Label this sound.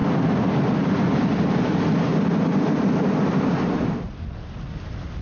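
ocean surf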